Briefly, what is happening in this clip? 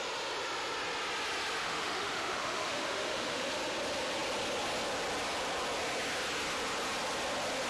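Small turbojet engines of a backpack jetpack running at flight thrust: a steady loud jet roar whose tone sweeps slowly as the flier moves.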